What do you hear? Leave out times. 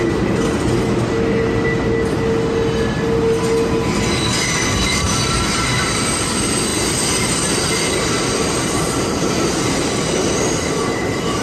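New York City subway train of R142A cars running along a sharply curved station track with a steady rumble.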